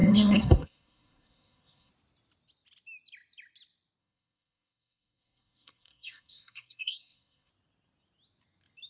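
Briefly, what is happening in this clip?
Electric hot-water dispenser pumping hot water into a glass.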